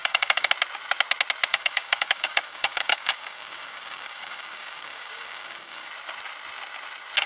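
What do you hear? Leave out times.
A round wooden maul tapping a smooth-faced metal leather tool in a rapid, regular run of light strikes, driving it along the carved outline of the leather.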